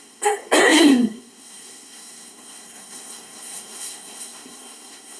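A woman coughs to clear her throat about half a second in, loud and brief. Then the faint rubbing of an eraser wiping a whiteboard.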